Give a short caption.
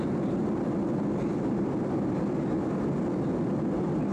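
Steady cabin noise inside a Boeing 737 airliner in flight: an even, low rush of jet engines and airflow that does not change.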